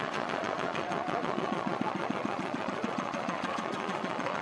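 An engine running close by with a rapid, even pulse.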